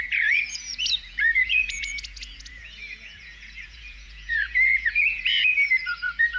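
Recorded chorus of tropical birds chirping and whistling, many quick overlapping calls. It is the wake-up sound of a Lumie Bodyclock Glow 150 sunrise alarm clock, playing at its alarm time.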